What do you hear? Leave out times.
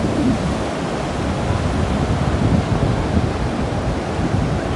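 Mediterranean surf breaking and washing up a sandy beach in a steady rush, with wind buffeting the microphone.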